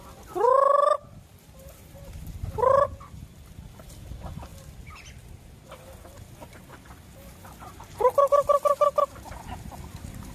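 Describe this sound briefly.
Native chickens calling while feeding.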